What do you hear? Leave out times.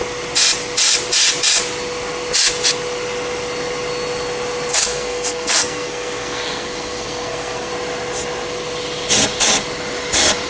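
A shop vacuum runs steadily with a constant whine while a compressed-air blow gun fires many short hissing blasts in clusters, blowing road salt off the cab floor and wiring harness into the vacuum.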